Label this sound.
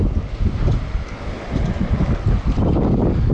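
wind noise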